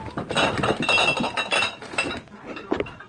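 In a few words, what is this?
glass bottle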